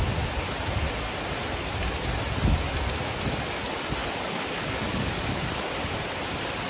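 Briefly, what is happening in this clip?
Heavy rain falling steadily in a thunderstorm.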